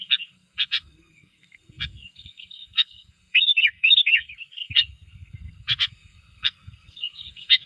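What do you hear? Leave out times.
Sooty-headed bulbul calling.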